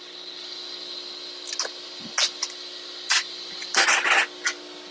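Duct tape being peeled off the roll, torn and pressed down. Several short sharp snaps, the loudest a little after three seconds, then a half-second rasp about four seconds in.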